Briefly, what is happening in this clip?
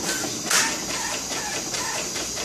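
Brother MFC-J430W inkjet printer running a print job, printing a test page: its paper-feed and print-head carriage mechanism whirs.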